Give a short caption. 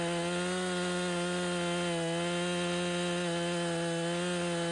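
Husqvarna T540 XP Mark II top-handle chainsaw's two-stroke petrol engine running at full throttle while cutting through a log. The engine note holds steady under load.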